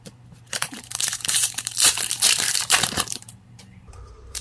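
An Upper Deck 2020-21 Series 2 hockey hobby pack's wrapper being torn open and crinkled by hand. The crackling comes in a dense run from about a second in until past three seconds, followed by a few faint clicks of the cards being handled.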